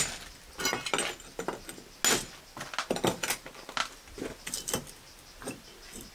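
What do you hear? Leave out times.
Firebricks being taken down by hand from a bricked-up kiln door: irregular knocks, clinks and scrapes of brick on brick.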